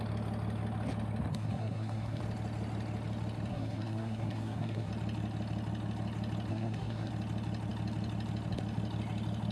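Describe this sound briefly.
1932 Chevrolet coupe's overhead-valve six-cylinder engine idling steadily.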